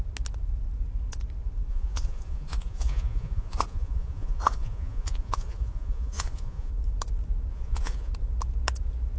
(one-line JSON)
{"title": "Utena, Lithuania, water drops on ground", "date": "2022-02-11 17:45:00", "description": "Melting water drops on ground", "latitude": "55.51", "longitude": "25.57", "altitude": "123", "timezone": "Europe/Vilnius"}